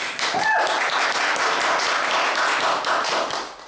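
Audience applauding: many hands clapping densely, dying away near the end, with a brief shout from one voice about half a second in.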